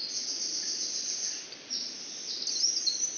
Soundscapes > Nature
19 10 25 Autumnal check
Autumn has begun and I went to check which species have not abandoned the territory. Stationary and aquatic birds